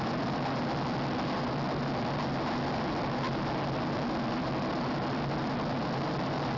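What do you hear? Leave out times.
Steady engine and airflow drone inside an aircraft cabin in flight, loud and unchanging, with a low hum running under the rushing noise.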